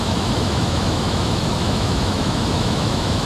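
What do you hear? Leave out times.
Loud, steady rush of water spilling over a low dam and falling into the pool below.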